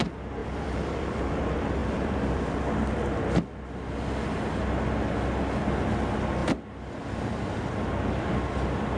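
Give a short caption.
Humpback whale tail slapping.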